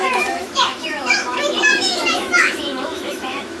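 A young child's voice, talking and babbling in short bursts.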